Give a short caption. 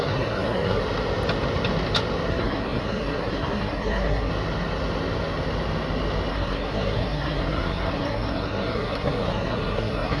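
Escorts Digmax backhoe loader's diesel engine running steadily while the backhoe digs and loads soil, its note shifting slightly now and then, with a few short sharp knocks.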